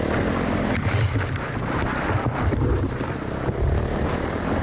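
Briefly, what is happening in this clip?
Dirt bike engine running under way, its revs rising and falling as the bike speeds up and slows, with occasional sharp knocks from the bike over rough ground.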